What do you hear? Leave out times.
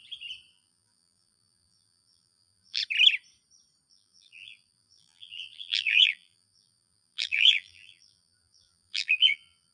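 A bird calling.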